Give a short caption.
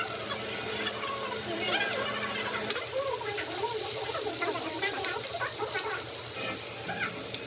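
Pork belly, shrimp and mussels sizzling on a tabletop grill plate, with metal tongs clicking now and then as the pieces are turned.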